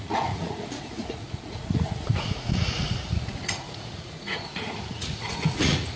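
Handling noise of a portable satellite dish being lifted and fitted onto a tripod mast: irregular scuffs and knocks, with a sharp click a little before the end and another near the end.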